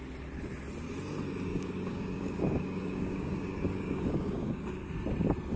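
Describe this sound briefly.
Isuzu Trooper engine running under load as its rear wheel spins in soft sand, with wind buffeting the microphone.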